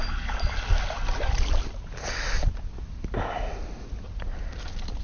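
A small striped bass splashing at the surface as it is reeled in, with a louder burst of splashing about halfway through over steady rumble and handling noise.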